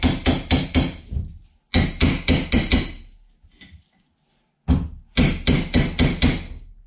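Hammer tapping a John Deere mower-deck spindle pulley to drive it off the spindle shaft, in quick runs of about five taps a second, each ringing briefly. The taps come in three runs with short pauses between them, and one lone tap before the last run. The pulley is working loose and nearly off.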